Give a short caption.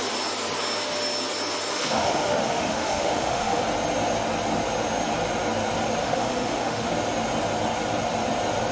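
Vacuum cleaner running steadily, its nozzle held against a bare stomach.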